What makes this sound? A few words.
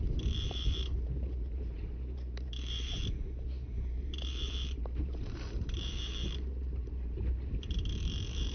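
fishing reel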